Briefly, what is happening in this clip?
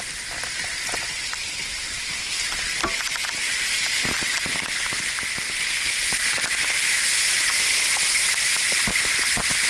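Heavy downpour heard from inside a car: raindrops pelting the roof and windows as a dense crackling patter.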